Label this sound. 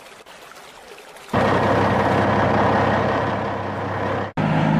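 water splashing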